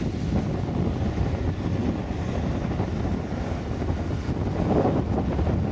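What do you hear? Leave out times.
Messerschmitt Bf 109's Daimler-Benz DB 601 inverted V12 engine running steadily with its propeller turning.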